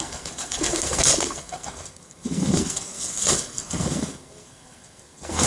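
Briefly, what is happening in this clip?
Feral pigeons cooing and scuffling on a windowsill, with a few sharp taps.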